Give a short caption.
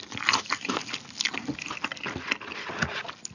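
Close-miked crunching and chewing of crispy fried chicken coated in garlic breadcrumb flakes, with sharp crackling bites that come again and again.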